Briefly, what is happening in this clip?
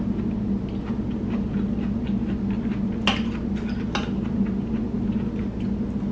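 A spoon and fork clinking now and then against a ceramic bowl and plate during a meal: a handful of sharp clinks.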